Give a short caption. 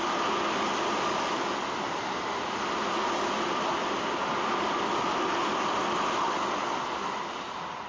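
Another train rushing past on the neighbouring track, heard from inside a stopped commuter train.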